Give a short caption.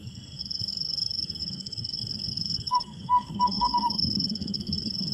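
Night ambience of insects trilling in long, high phrases broken by short gaps, over a steadier high hum.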